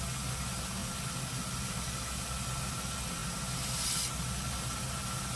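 A motor running steadily, a low hum with a faint constant whine over it. Two short bursts of hiss come through, about three and a half seconds in and again near the end.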